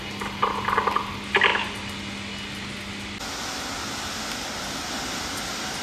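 Passenger train passing close by: a steady rolling rush that starts suddenly about three seconds in. Before it, a steady low hum with a few short, louder sounds about one and nearly one and a half seconds in.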